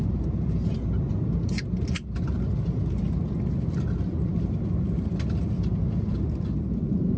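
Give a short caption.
Steady low rumble of an Airbus A330-300 heard from inside the passenger cabin: engine and airflow noise.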